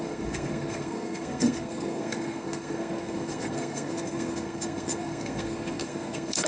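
Light scratching and handling noises as fingers turn a freshly threaded Delrin part held in a lathe chuck, with a sharp knock near the start and a louder clatter near the end, over a steady hum.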